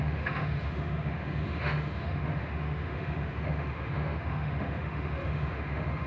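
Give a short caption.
Boat engine chugging steadily in a low, rapid rhythm.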